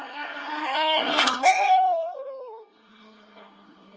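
A motorcycle passing at speed, which an onlooker takes for a 600. Its engine note climbs in pitch as it approaches, is loudest about one and a half seconds in, then drops in pitch and fades as it rides away.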